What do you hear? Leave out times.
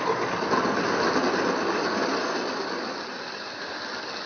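1:32 scale live-steam model of an NSWGR C38-class locomotive hauling its coaches along garden track, a steady rattle of wheels on the rails.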